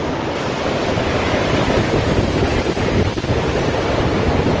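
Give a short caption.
Typhoon wind and heavy rain: a steady rushing noise of gusting wind and falling rain, with wind buffeting the microphone.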